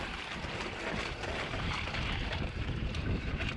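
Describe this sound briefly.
Wind buffeting an action camera's microphone while a bicycle is ridden.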